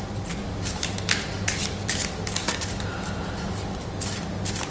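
Irregular soft clicks and rustles of something being handled by hand, over a low steady hum.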